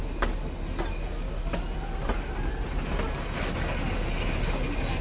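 Narrow-gauge passenger train running slowly, heard from an open coach window: a steady rumble of the coach with sharp clacks of the wheels over the rail joints every second or so.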